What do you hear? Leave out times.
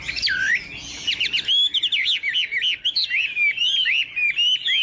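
Chinese hwamei singing.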